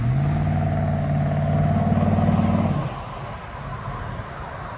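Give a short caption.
Road traffic.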